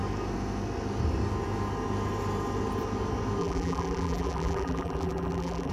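Steady hum of a NEUERO pneumatic grain conveyor's electric motor and blower running without load, switched over to delta after its star-delta start.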